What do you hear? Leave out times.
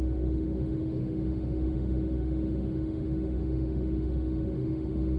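Pratt & Whitney PW2000 turbofans of a Boeing 757-200 heard from inside the cabin during the climb after takeoff.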